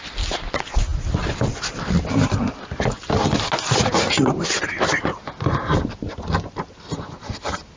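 Aluminium caravan window frame being pried and pulled away from the cladding: irregular scrapes, creaks and small knocks as it works free of the old putty sealant.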